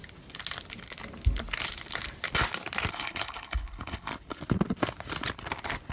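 Foil wrapper of a Panini Excalibur basketball card pack being torn open and crinkled by hand: irregular crackling throughout, with one sharp loud crackle about two and a half seconds in.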